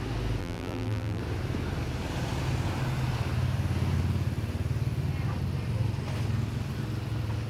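A motor vehicle engine running close by on the street, a steady low hum that grows louder through the middle and eases off near the end.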